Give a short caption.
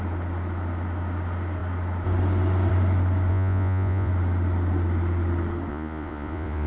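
Mercedes-Benz E-Class Coupé driving at speed: a steady low engine hum over road and tyre noise.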